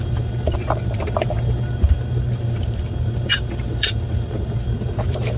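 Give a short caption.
Chopped vegetables, chickpeas and spices tipped from dishes into a stainless steel mixing bowl, with a few sharp clinks of dishes against the bowl.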